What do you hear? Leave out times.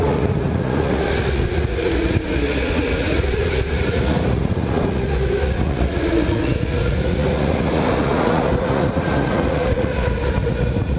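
Electric go-kart motors whining, the pitch rising and falling as the karts speed up and slow through the corners, over a steady rumble of tyres on the track. Late on, one whine climbs from a low pitch as a kart accelerates hard.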